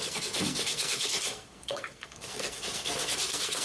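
Paintbrush loaded with blue paint scrubbing back and forth across a sheet of paper on a wall, a fast run of rubbing strokes that stops briefly about halfway through.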